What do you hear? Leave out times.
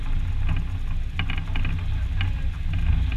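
Wind rushing over a microphone on a hang glider's wing in flight: a steady low rumble with frequent light ticks and rattles.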